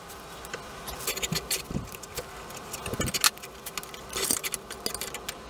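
Metal clinks and rattles of a drill press being set up by hand: a twist drill bit handled at the chuck, then the vise's steel screw handle cranked. The sounds come as irregular clusters of sharp clicks.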